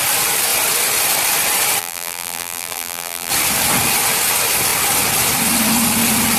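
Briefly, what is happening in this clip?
Large horizontal band sawmill running, its band blade cutting lengthwise through a big log with a steady hiss of blade in wood over the hum of the electric drive.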